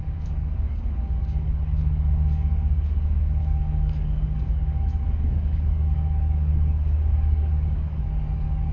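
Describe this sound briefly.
Deep, steady low drone of an ultra-large container ship's engines as the ship passes close alongside.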